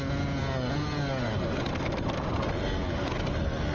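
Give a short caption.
Dirt bike engine under the rider, revving up and backing off again and again as it is ridden.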